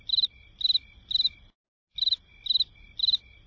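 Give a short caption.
Cricket chirping.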